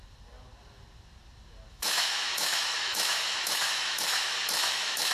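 Ruger 10/22 .22 LR semi-automatic rifle fired in steady rapid succession, about two shots a second, beginning about two seconds in. The shots echo in an indoor range lane.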